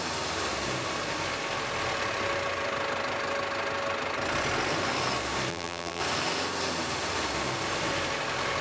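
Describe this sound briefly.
GAZ Valdai truck's Cummins ISF 3.8 four-cylinder turbodiesel idling, heard at the tailpipe: a steady diesel clatter with a thin steady whine over it.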